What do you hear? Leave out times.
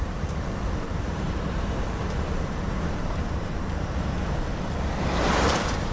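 Volvo FH 460 truck's 13-litre six-cylinder diesel and tyres running at steady road speed, a constant low rumble. Several other vehicles whoosh past.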